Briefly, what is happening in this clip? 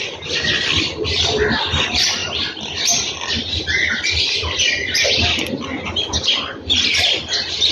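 A flock of house sparrows chirping, many short calls overlapping without a break, with scattered clicks and brief wing flutters among them.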